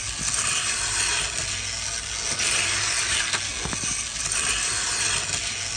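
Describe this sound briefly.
N-gauge model bus driven by a small motorised power unit, circling a tight loop of model track: the tiny motor and gearing whirr and the wheels hiss on the rails, with a regular swell and fade as it rounds the loop and a few light clicks.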